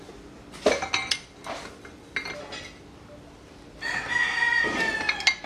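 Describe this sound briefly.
Steel clanks and clinks as heavy steel plates and a crankshaft flywheel half are set and shifted on a press bed.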